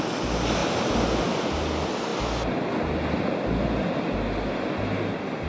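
Small waves breaking and washing up a sandy beach: a steady surf.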